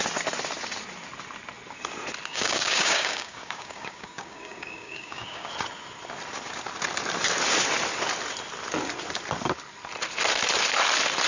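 Dry leaf litter and twigs rustling and crackling as they are disturbed, in a short loud burst about two and a half seconds in and a longer, louder stretch near the end, with a few sharp snaps of twigs.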